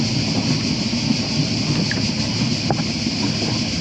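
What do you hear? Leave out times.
Wind buffeting the microphone over a steady high hiss.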